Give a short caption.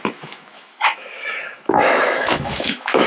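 A person breathing hard in a few rasping breaths, mixed with short knocks and scuffs of hands, boots and gear against rock during a scramble.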